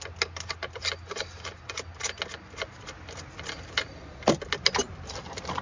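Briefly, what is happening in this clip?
Small metal parts clinking and clattering as cell-tower antenna connectors and hardware are handled and taken apart, with some pieces ringing briefly.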